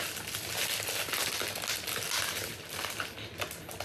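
Thin plastic crinkling in irregular sharp crackles.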